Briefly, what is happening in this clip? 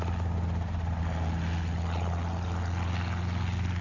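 Robinson R22 helicopter's rotor and piston engine, coming down in a practice autorotation toward a sliding landing.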